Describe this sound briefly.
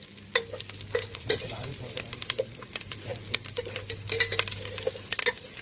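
Aromatics (lemongrass, kaffir lime leaves, chillies) sizzling in hot oil in an aluminium pot while a metal spatula stirs them, with frequent clicks and scrapes of the spatula against the pot.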